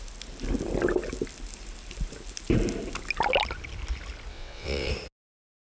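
Sea water sloshing and gurgling at the surface of a choppy sea, with a low rumble and two louder surges, about a half and two and a half seconds in. It cuts off suddenly near the end.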